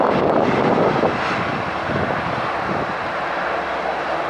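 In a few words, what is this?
aircraft engine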